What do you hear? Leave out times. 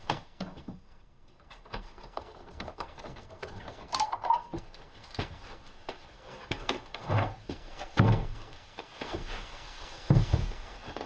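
Scattered wooden knocks and clatter of things being handled and set down.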